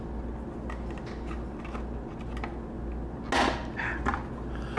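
Hands handling a plastic 8-track cartridge shell on a stone countertop: faint ticks, then one sharp click of the plastic about three and a half seconds in and another click near the end.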